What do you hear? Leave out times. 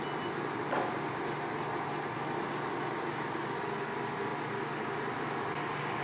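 Portable room air conditioner running with its casing off: the compressor hums and the fan blows steadily while the unit cools.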